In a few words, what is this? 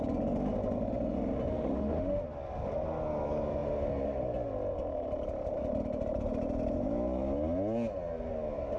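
motorcycle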